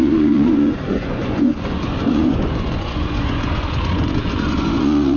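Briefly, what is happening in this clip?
KTM 300 TPI single-cylinder two-stroke engine revving up and down as it is ridden, pitch rising and falling with each burst of throttle, with short lulls where the throttle is eased off.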